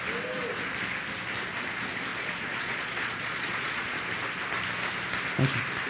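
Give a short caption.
Audience applauding and cheering.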